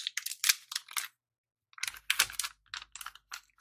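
Rapid small clicks and crinkles of plastic packaging and containers being handled, with a brief break in the sound a little over a second in.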